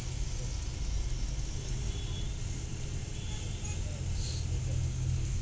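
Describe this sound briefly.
Low, steady rumble of a moving vehicle's engine and road noise, heard from inside the vehicle.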